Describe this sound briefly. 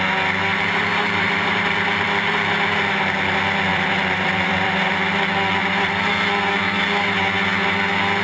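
Quadcopter's electric motors and propellers buzzing steadily at close range from the onboard camera, the pitch wavering slightly as the throttle changes.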